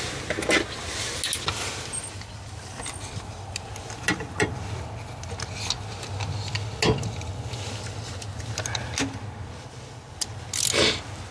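Scattered metallic clinks and taps of a socket, extension and ratchet being fitted onto a spark plug, with the sharpest clink a little past halfway.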